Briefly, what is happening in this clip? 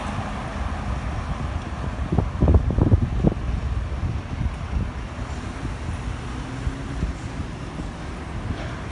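Road traffic with cars passing over a steady low rumble.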